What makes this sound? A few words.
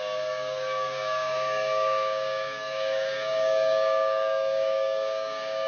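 siren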